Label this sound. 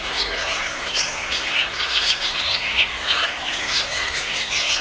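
birds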